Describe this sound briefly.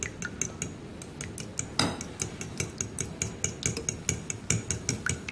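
A fork beating egg in a bowl for an egg wash.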